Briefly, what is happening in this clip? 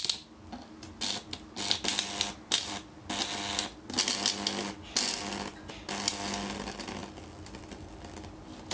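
High-voltage arc from a microwave oven transformer crackling and snapping in irregular bursts as it burns into a broken LCD panel, turning in stretches into a steady buzzing hiss. A low, steady transformer hum sits under it throughout.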